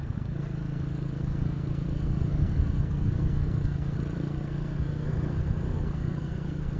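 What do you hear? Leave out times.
Honda CRF250L's single-cylinder four-stroke engine running steadily under way.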